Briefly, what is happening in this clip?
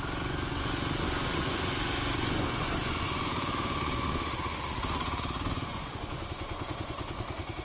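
Kawasaki KLX300's single-cylinder four-stroke engine running as the bike is ridden.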